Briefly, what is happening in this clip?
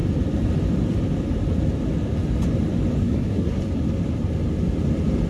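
Cabin noise of an Airbus A321 taxiing: a steady low rumble from its jet engines at low power and the rolling airframe, with faint steady whining tones above it.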